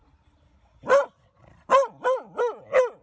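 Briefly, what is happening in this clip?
Beagle hound barking at point at a tortoise it has found, the bay of a hound holding stationary quarry. The sharp barks come in quick runs of several, broken by short pauses.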